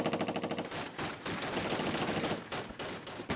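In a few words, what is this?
automatic cannon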